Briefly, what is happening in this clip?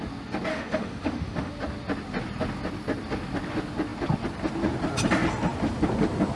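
Vale of Rheidol Railway GWR 2-6-2 tank steam locomotive No. 8 chuffing as it runs along the track. Its exhaust beats grow louder and closer together as it draws near.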